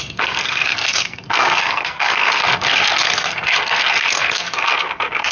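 Blood cockles in their shells clattering as they are tipped and pushed off a plate into a clay mortar, shell knocking on shell and on the clay. It comes in several rattling rushes with brief pauses between them.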